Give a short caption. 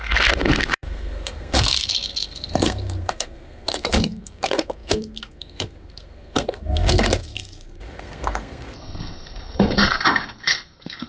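Plastic Rubik's cubes cracking and breaking apart under a car tyre: a string of sharp snaps and cracks, with broken pieces clinking onto the pavement.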